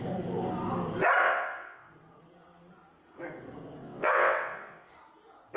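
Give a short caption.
Dog growling low.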